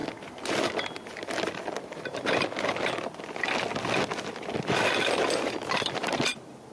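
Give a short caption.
Canvas tent fabric and a cloth pole bag rustling and scraping as they are handled.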